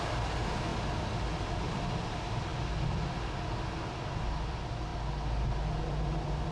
park window - before rain, before lunch
Maribor, Slovenia, June 2014